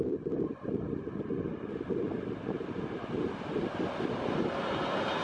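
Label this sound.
freight train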